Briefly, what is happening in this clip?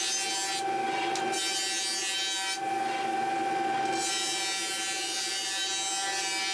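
Jointer running with a steady whine while a wooden board is fed over its cutterhead in several passes, each pass a burst of rushing planing noise over the motor's tone.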